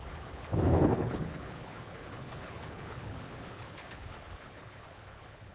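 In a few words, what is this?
thunderstorm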